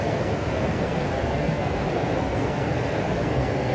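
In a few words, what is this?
flowing water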